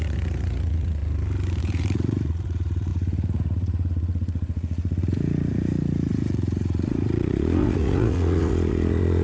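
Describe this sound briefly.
Enduro dirt bike engine running and revving up and down as it is ridden off-road.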